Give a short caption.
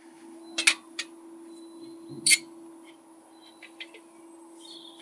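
Sharp metallic clicks as a small gas canister camping stove is handled and its burner fitted to the canister.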